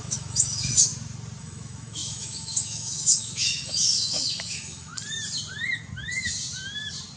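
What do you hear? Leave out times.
Baby macaque crying with short, high, arching whimper calls.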